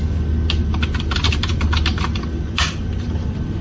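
Typing on a computer keyboard: a quick run of key clicks, then one louder single keystroke a little before three seconds in.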